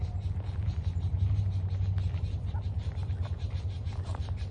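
Outdoor wetland ambience: a steady low rumble underneath, insects chirping and a few faint, short bird calls.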